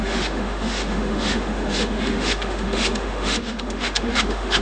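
Neway hand valve seat cutter, its 45-degree blades scraping a valve seat in a Toyota 3SGE cylinder head as the T-bar is turned by hand, cutting a fresh seat face. A rasping stroke about twice a second, coming quicker near the end.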